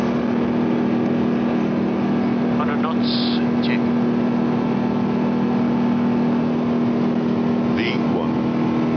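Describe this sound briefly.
Airbus A350-900's Rolls-Royce Trent XWB turbofans spooling up to takeoff thrust, heard from inside the aircraft.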